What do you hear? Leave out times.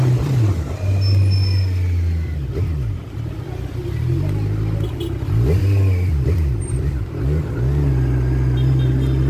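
Kawasaki Z1000's inline-four engine running under way in city traffic, with wind and road noise.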